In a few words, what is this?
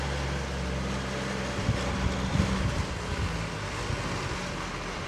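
diesel engine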